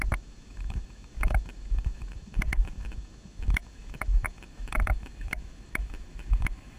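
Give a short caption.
Mountain bike descending a bumpy dirt single-track: irregular sharp clicks and knocks of the bike and camera mount rattling over the trail.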